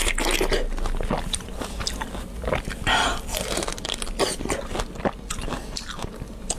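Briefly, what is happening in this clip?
Biting into and chewing ripe star fruit (carambola). There are crunchy bites at irregular intervals, with chewing between them.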